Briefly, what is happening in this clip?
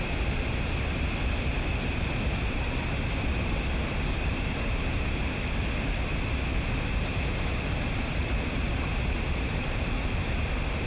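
Steady roar of a river waterfall and whitewater rapids pouring over a rock ledge.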